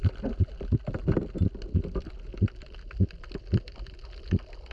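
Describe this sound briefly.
Sea water heard through a camera at and under the surface.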